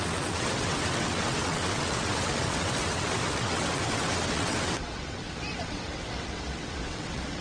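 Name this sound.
waterfall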